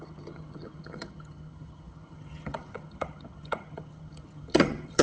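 A key support being fitted under the block key of a mechanical railway block instrument: a run of small clicks and scrapes, then two loud knocks close together about four and a half seconds in as the parts seat.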